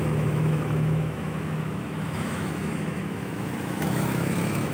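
A FAW dump truck's diesel engine running as the truck pulls away; its low hum fades after about a second into even road-traffic noise. The traffic noise swells again near the end as another vehicle comes closer.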